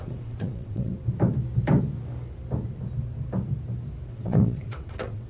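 Scattered short clicks and light knocks over a steady low hum, with a sharper click and a quick cluster of them about four and a half seconds in.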